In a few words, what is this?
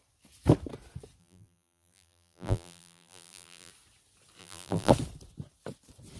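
thumps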